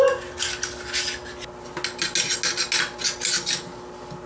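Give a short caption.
Metal parts of an AR-15 clicking, clinking and rubbing as the bolt carrier group and charging handle are handled and worked by hand, in irregular sharp clicks and short rattles.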